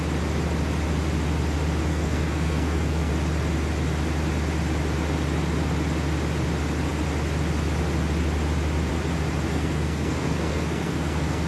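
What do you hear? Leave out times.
Steady low diesel drone from a stopped passenger train's engines idling.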